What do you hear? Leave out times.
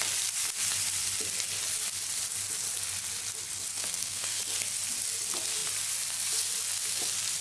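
Marinated chicken pieces sizzling steadily in hot coconut oil on high flame, stirred and turned with a wooden spatula in a non-stick pan, with scattered light knocks and scrapes of the spatula.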